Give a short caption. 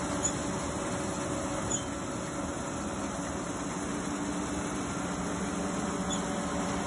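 John Deere combine harvester running, a loud, steady machine hum.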